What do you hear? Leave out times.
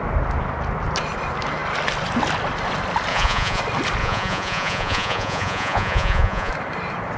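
Steady outdoor background of wind and flowing river water.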